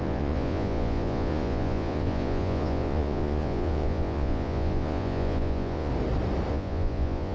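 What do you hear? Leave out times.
Wind rushing through bare treetops, with wind buffeting the microphone.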